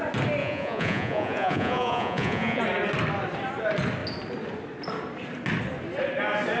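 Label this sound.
basketball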